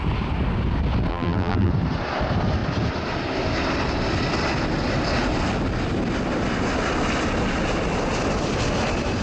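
Rolls-Royce Trent XWB turbofans of a British Airways Airbus A350-1000 on final approach with gear down, passing low overhead: a loud, steady jet rumble, with a thin high fan whine coming in about halfway through.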